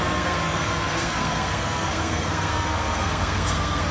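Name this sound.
freight train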